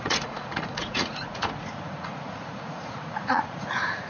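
Wooden front door being opened from inside: a few sharp knocks and clicks of the door and its lock, the first the loudest, then a brief creak about three and a half seconds in as the door swings open.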